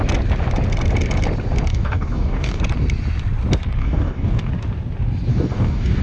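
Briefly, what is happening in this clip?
Wind rushing over the camera microphone at speed, over the mountain bike's tyres running on a dirt and gravel trail, with frequent sharp clicks and knocks as the bike rattles over bumps.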